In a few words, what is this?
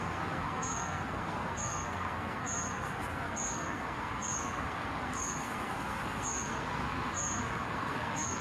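bird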